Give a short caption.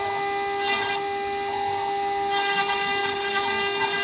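Engraving spindle whining steadily as a pointed V-bit engraves a symbol into a wooden keycap. A hissing cutting sound comes and goes in short stretches as the bit cuts.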